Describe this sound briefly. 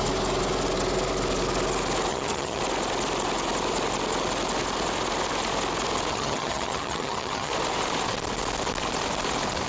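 Bell 412 helicopter heard from inside the cockpit: its twin turboshaft engines and main rotor running steadily, with a high thin whine over the drone, during the approach to a ship's helideck.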